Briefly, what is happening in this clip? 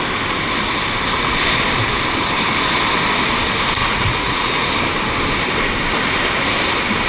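Whitewater rapids rushing steadily around a kayak, with a few brief sharp knocks.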